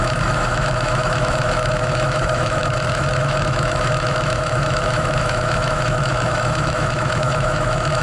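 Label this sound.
drain snake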